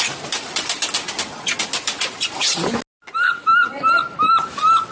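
Baby macaque giving a rapid series of about seven short, high coo calls, each rising and falling, starting after a brief cut to silence about three seconds in. Before that come scattered sharp clicks and rustles of scrabbling in dry debris.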